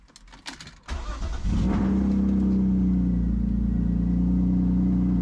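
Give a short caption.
Cold start of a 1999 BMW E36 328i's 2.8-litre straight-six: a few clicks.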